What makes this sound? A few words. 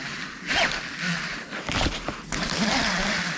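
fishing reel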